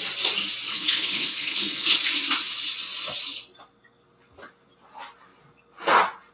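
Kitchen tap running, water splashing into the sink in a steady rush, shut off about three and a half seconds in. A few faint clicks follow, and a short, sharp noise comes near the end.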